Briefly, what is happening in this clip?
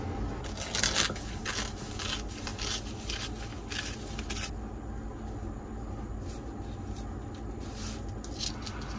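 Kitchen food-prep handling: scattered clicks, scrapes and rustling of utensils and food.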